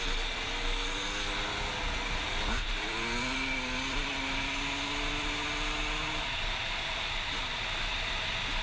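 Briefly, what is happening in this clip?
Two-stroke Yamaha YZ dirt bike engine running under way. Its note climbs in pitch several times as it revs up through the gears, over heavy wind buffeting on a helmet-mounted camera.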